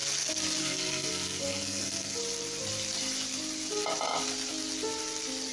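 Chopped okra sizzling in hot oil in a non-stick frying pan, the hiss starting as the okra goes in. A short clatter of knocks about three and a half seconds in.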